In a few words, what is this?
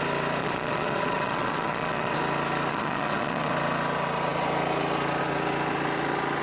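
compressor engine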